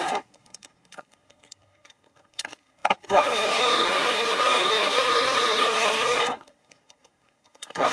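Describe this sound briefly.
Metal lathe running with a steel Tesla Model S half-shaft spinning in its chuck, a steady whine of several tones.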